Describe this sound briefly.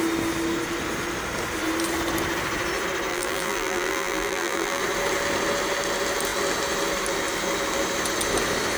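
Bluetran Lightning's electric motor whining steadily while ridden along a paved path, its pitch creeping up slightly, over a bed of wind and tyre noise.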